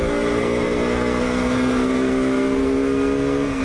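Sport motorcycle engine pulling at steady revs while riding, its pitch creeping slightly upward and then dropping near the end, with wind rumble underneath.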